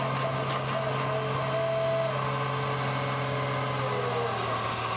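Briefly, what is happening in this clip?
Truck engine of a 1997 GMC C7500 digger derrick running steadily to drive the hydraulic boom and auger, with a hydraulic whine.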